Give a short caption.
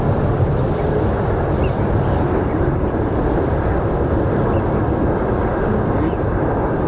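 Twin-engine Boeing 777 jetliner climbing out at takeoff power, its jet engines making a steady, loud rumble that holds even throughout.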